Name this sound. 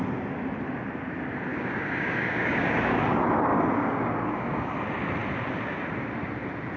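wind and jet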